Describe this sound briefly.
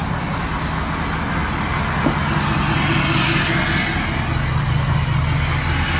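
A motor vehicle's engine running steadily.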